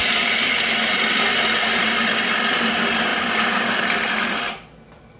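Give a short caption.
A gouge shearing the outside of a spinning yew-and-mahogany bowl blank on a wood lathe: a hissing, scraping cut in several passes, each stopping abruptly for a moment.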